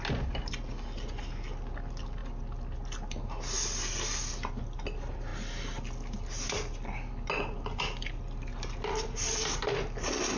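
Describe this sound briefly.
Eating sounds.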